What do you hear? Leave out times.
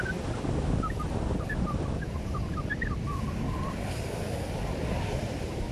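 Surf breaking on a sandy beach, with strong wind buffeting the microphone.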